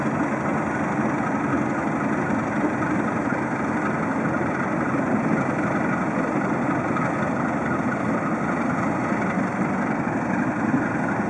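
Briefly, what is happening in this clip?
Diesel engine of a motor cargo barge under way on the river, a steady drone with no change in pitch.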